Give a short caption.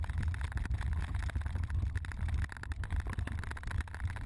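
Ride noise from a mountain bike rolling fast down a dirt track, heard through a loosely mounted handlebar action camera: a steady heavy rumble of wind buffeting and the camera shaking, with the tyre on dirt.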